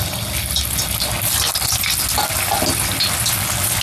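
Cabbage Manchurian balls deep-frying in hot oil in an iron kadhai: a steady sizzle full of crackles and pops.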